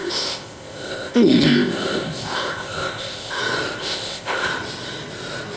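A person's breathy, gasping vocal sounds in short repeated bursts. About one and a half seconds in comes a sudden louder groan that falls in pitch and holds. The breaths then go on more faintly and die away.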